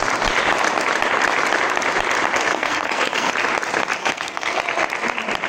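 Audience applauding, the clapping slowly thinning and growing quieter.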